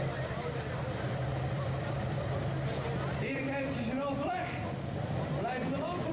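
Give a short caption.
Super stock pulling tractor's turbocharged diesel engine revving up and running at full throttle through a pull.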